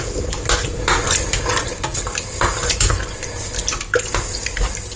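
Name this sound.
stirring spoon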